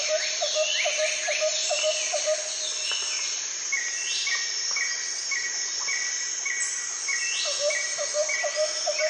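Birds calling and chirping. A rapid run of low chirps, about four a second, fades out about two and a half seconds in and comes back near the end. In between, a higher note repeats evenly, along with other short gliding calls over a steady high hiss.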